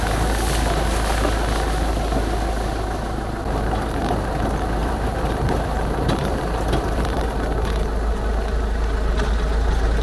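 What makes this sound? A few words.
car engine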